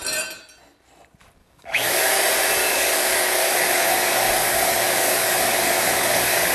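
A bench-mounted power tool grinding metal: it starts about one and a half seconds in, runs steadily with a hissing grind, and cuts off abruptly just before the end.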